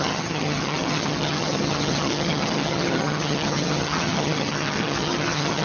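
Steady clatter and hum of automated lighter-assembly machinery, with frequent faint clicks.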